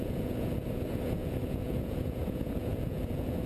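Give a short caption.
Quad bike engine running at a steady cruising pitch, mixed with heavy wind rumble on the microphone from the ride.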